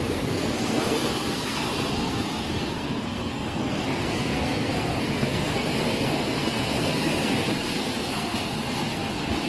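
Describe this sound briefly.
Sea surf breaking and washing up the beach, a steady rush of noise that swells and eases gently.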